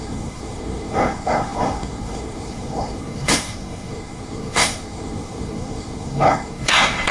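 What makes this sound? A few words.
insects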